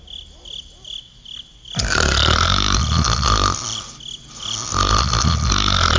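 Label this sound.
snoring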